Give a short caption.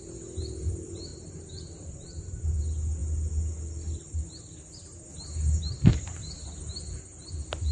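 Insects chirping and buzzing in swamp vegetation.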